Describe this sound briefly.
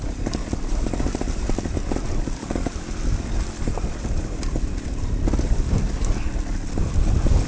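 Trials motorcycle engine heard from on board, running at low revs and rising and falling in pitch as the rider works the throttle down a steep, rutted slope, with scattered knocks from the bike over the bumps.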